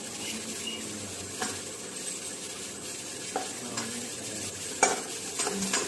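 Chopped tomatoes being dropped by hand into a pot of cooking sambhar masala, over a steady hiss from the pot. A few light clicks and taps of steel come and go.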